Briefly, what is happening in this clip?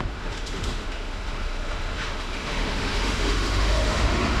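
A car on the road: a steady low rumble of engine and road noise.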